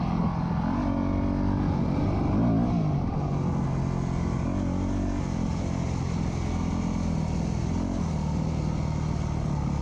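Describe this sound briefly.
Dirt bike engine being ridden along a trail, its pitch rising and falling again and again with the throttle.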